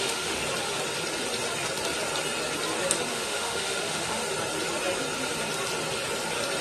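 Battered eggplant slices (beguni) deep-frying in a karahi of hot oil, a steady sizzle with no break.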